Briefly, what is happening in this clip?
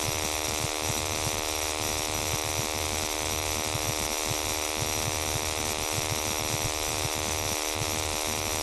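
Steady electrical mains hum with a buzz of many even overtones and a light hiss, picked up by the sewer inspection camera's recording system.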